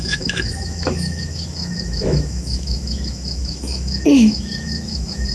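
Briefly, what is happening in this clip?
Crickets chirping in a continuous high, rapidly pulsing trill.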